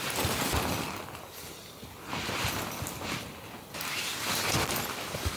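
Nylon fly of a Hilleberg Niak tent rustling while its poles are pushed through the sleeves and the tent is raised, with scattered light clicks and knocks from the poles; the handling gets louder near the end.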